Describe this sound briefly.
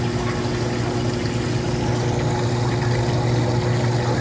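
Saltwater aquarium running: water pouring and trickling steadily from the pump and filter return, over a low electric hum.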